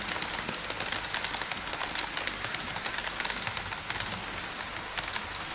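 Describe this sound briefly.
HO scale model train running on KATO Unitrack: a steady, fast clatter of wheels and motor ticking over the plastic track and rail joints.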